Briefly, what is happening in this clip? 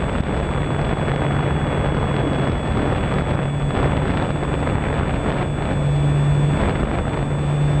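Onboard sound of a Great Planes Electrifly Cub electric RC model plane in flight: heavy wind rush on the camera's microphone over a steady low propeller hum and a thin high motor whine that wavers slightly in pitch.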